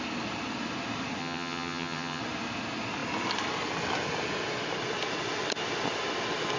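Steady cabin noise inside a slowly moving BMW car: the engine and tyres hum under the hiss of the air-conditioning fan.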